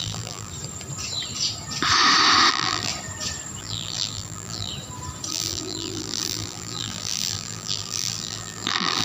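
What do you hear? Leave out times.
Small birds chirping with short, quick high notes dotted all through, over faint outdoor background noise.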